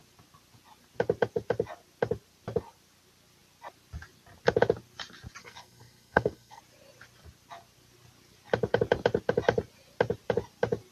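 Typing on a computer keyboard and clicking a mouse: short clusters of quick, light taps with pauses between, and a longer run of rapid keystrokes from about eight seconds in.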